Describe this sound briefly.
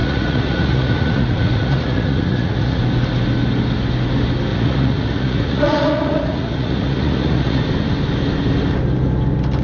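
Diesel local train heard from inside the passenger car, running with a loud steady rumble of engine and wheels on rail.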